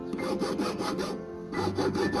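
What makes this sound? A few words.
file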